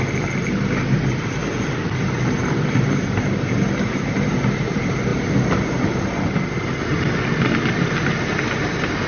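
OO gauge model train running on the layout: a steady low rumble of wheels and motor on the track, with one sharp click just after the start.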